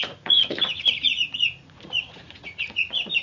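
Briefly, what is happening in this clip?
Two-week-old chicks peeping: a rapid string of short, high, slightly falling peeps, with a few light knocks mixed in.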